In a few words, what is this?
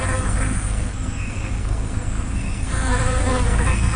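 flying insect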